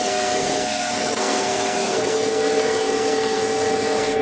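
Gravity-feed paint spray gun hissing steadily as it sprays clear coat, over a steady hum that shifts in pitch about halfway through.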